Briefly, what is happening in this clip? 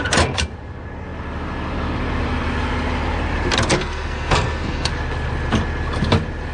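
Truck engine idling steadily throughout.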